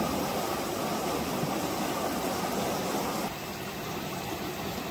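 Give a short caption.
Muddy flash-flood water rushing across a river bed, a steady noisy rush.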